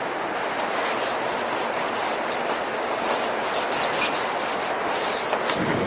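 Dye paste being rubbed and scraped by hand across the mesh of a carpet screen-printing screen: a dense, repeated scraping of short strokes. About five seconds in it gives way to a lower rumbling noise.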